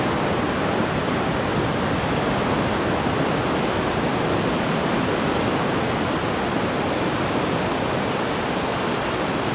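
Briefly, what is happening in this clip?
Steady, even noise of ocean surf breaking on a sandy beach.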